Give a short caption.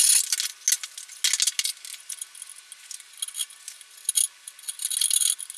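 A hand saw cutting through the wooden guitar body at the neck pocket.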